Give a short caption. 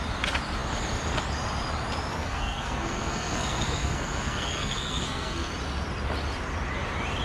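Several 4WD electric RC racing cars running on a track, their motors whining up and down in pitch as they accelerate and brake, over a steady background noise.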